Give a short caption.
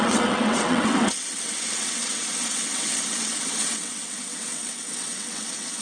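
MIG/MAG welding arc on sheet steel, a steady crackling hiss as the bead is laid along the hull seam. It comes in several stretches that change level abruptly.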